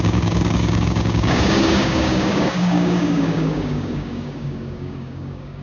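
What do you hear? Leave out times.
Nitro Funny Car engines, supercharged Hemi V8s burning nitromethane, revving and running loudly at the starting line.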